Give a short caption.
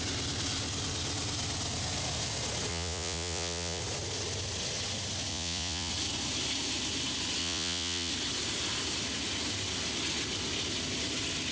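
Norfolk Southern double-stack intermodal freight train approaching and passing.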